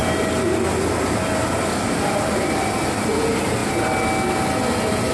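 Steady hum and hiss of a stationary JR Kyushu 885 series electric train, its onboard equipment running beside the platform, with faint brief tones coming and going.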